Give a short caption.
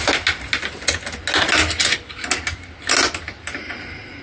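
Metal toggle latches on an electric kiln's lid being worked by hand.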